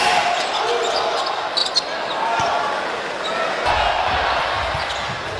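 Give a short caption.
Live game sound of an indoor basketball game: the steady din of an arena crowd, with a basketball bouncing on the hardwood court in repeated sharp knocks.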